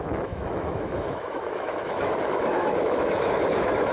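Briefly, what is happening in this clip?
Electric multiple-unit train crossing a steel girder railway bridge: a rumble of wheels on rails and bridge steel with some clickety-clack.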